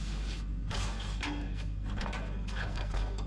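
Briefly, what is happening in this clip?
Gloved hands sliding and rubbing over a steel car-door skin to feel for high spots after shrinking, with a few light sharp knocks on the metal.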